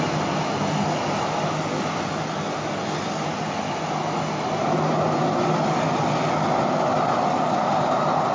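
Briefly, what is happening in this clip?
Boeing 737's twin jet engines running at low thrust as the airliner taxis and turns onto the runway.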